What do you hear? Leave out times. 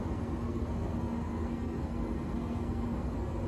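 Steady in-flight cabin noise of a Boeing 737-800 heard from a window seat: the constant drone of its CFM56 turbofan engines and rushing airflow, with a steady low hum running through it.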